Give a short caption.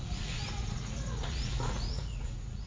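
Rural outdoor ambience: a steady high-pitched insect buzz runs throughout.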